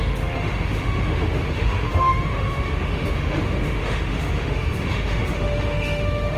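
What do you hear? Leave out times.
Taiwan Railways Tze-Chiang express train running at speed, heard from inside the carriage: a steady rumble of wheels on rail with faint whining tones that drift slowly in pitch, and scattered short clicks.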